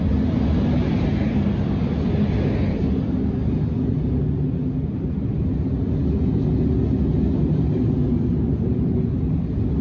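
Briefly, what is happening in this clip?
SNCB class 27 electric locomotive and its M4 double-deck coaches arriving at an underground platform, a steady loud rolling rumble of wheels on rail as the coaches pass.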